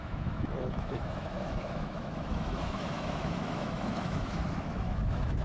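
Wind buffeting the microphone outdoors, a steady gusty rumble that grows louder near the end.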